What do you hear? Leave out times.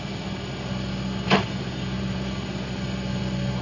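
Case backhoe loader's diesel engine running steadily while its hydraulic backhoe arm digs and lifts a bucket of sand, with a few sharp knocks.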